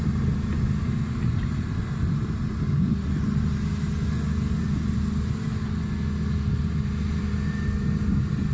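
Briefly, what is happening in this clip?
Volvo EC210B tracked excavator's diesel engine running steadily under working load as the boom and bucket dig.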